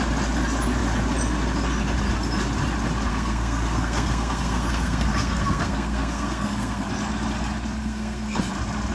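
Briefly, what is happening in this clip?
Heavy diesel construction machinery, bulldozer and dump truck engines, running steadily.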